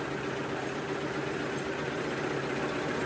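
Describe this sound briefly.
Four-line 1/6-fold napkin tissue folding machine running at speed: a steady, fast mechanical clatter over a hum.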